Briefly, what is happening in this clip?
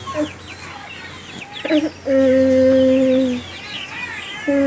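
Village chickens: a dense run of high, falling peeps, like chicks, with three long, low, steady calls.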